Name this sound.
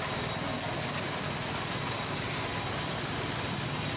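engine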